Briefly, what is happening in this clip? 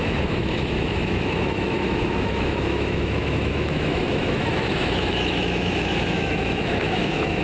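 Go-kart engine heard from on board, running hard lap after lap, its pitch rising along each straight and dropping off into the corners, with a few sharp knocks.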